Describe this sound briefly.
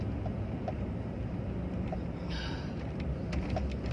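Steady low rumble of a car's engine and tyres heard inside the cabin while driving.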